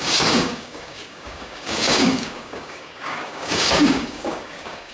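Knee strikes landing on a free-standing heavy bag: three heavy thumps, evenly spaced a little under two seconds apart.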